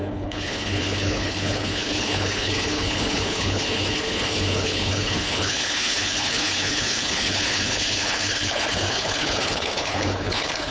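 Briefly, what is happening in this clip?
Cordless drill running as its bit bores into the toe of a leather sneaker, in two long runs of whining motor sound.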